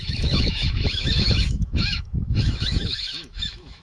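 Spinning reel cranked in bursts, its gears whirring, as a small hooked bass is reeled in, with laughter over it at the start.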